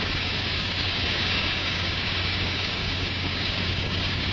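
Steady, even hiss with a constant low hum underneath, with no distinct events.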